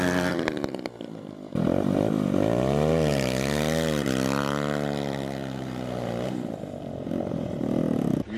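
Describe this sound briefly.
Two pit bikes racing from a rolling start, their small engines revving hard and climbing through the gears as they approach and pass.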